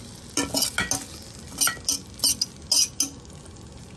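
Metal fork scraping and clinking against a skillet and plate as sautéed celery tops are pushed out of the pan, in a quick series of about eight short scrapes.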